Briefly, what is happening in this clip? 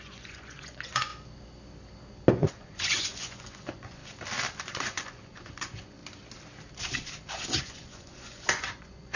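Sharp crinkles and clicks of cling film being stretched over a glass bowl of cut sweet potato.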